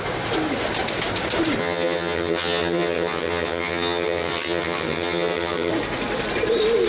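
Domestic pigeons cooing over and over, with a few sharp clicks in between.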